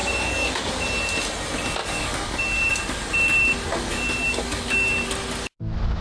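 Vehicle reversing alarm beeping steadily, about one beep every three-quarters of a second, over a low engine rumble and a few sharp knocks. It all cuts off near the end into a short whoosh.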